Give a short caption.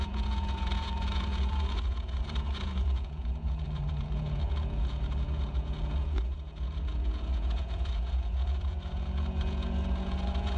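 Caterham Seven race car's four-cylinder engine heard from the open cockpit at racing speed, its pitch climbing under acceleration and dropping back several times through gear changes and lifts for corners. A steady rush of wind and road noise runs underneath.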